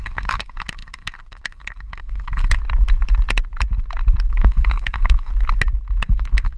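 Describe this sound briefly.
Raindrops striking the camera's waterproof housing in many irregular sharp ticks, over a low wind rumble on the microphone and the hiss of tyres on a wet, waterlogged path while riding.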